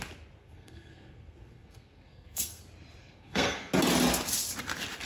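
Butter being cut and handled on aluminium foil: a sharp click about two seconds in, then two sudden loud crinkles and a fading crackle of foil and the butter's foil wrapper as a strip of butter is laid down on the foil sheet.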